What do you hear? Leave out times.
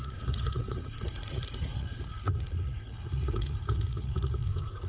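Mountain bike ridden fast along a dirt woodland trail: wind buffeting the camera microphone over the rumble of the tyres and small rattles from the bike.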